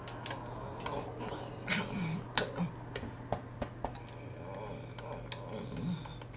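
Irregular light clicks and taps of hands striking each other while signing, rings and watch knocking, over a steady low electrical hum, with a few faint brief mouth sounds.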